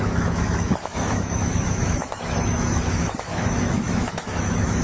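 Engine of a tracked armoured vehicle running steadily at close range, with wind buffeting the microphone and a few brief dips in level.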